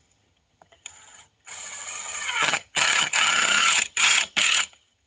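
Handheld power tool motor run in a series of trigger pulls: a longer run whose pitch drops as it bogs near its end, then four short bursts.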